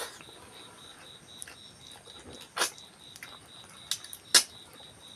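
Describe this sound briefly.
Close-miked eating by hand: wet chewing and lip-smacking clicks.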